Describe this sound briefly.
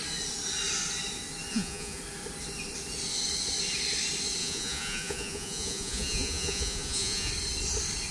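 Several birds in a walk-in aviary chirping and calling, short high calls overlapping and repeating all through.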